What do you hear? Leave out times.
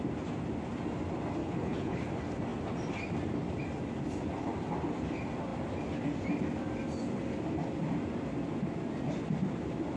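KRL Commuter Line electric train running at speed, heard from inside the car: a steady rumble of wheels on the rails, with a few sharp clicks scattered through it.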